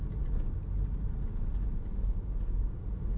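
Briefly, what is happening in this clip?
Steady low road and engine rumble heard from inside a van's cab while driving slowly in traffic behind lorries.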